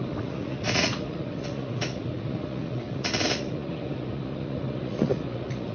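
Mouth sounds of a person eating pizza close to the microphone: two short, noisy smacks or breaths, about a second in and just past three seconds, with a light click a little past five seconds, over a steady low room hum.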